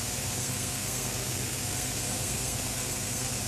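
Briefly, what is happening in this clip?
Steady tape-like hiss with a low electrical hum and nothing else: the noise floor of a soundless 8 mm home-movie transfer, with no sound of the festival itself.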